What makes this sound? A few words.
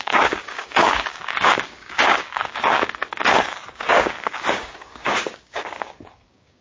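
footsteps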